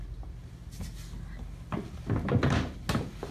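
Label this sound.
paper bag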